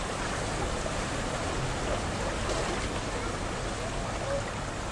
Chania, Crete, at the lighthouse
on the stones at the lighthouse
Chania, Greece